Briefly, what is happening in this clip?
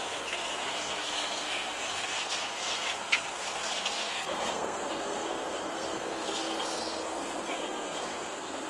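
A large flock of dark songbirds chattering and calling continuously, a dense mass of overlapping chirps.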